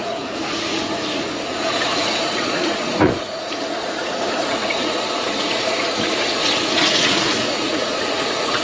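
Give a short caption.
Kitchen tap running water steadily into a stainless steel sink.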